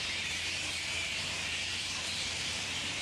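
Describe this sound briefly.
A roosting colony of grey-headed flying foxes squabbling: a constant, dense mass of high-pitched squeals and chatter from many animals at once.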